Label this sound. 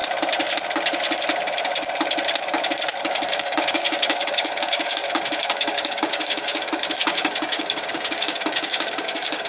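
machine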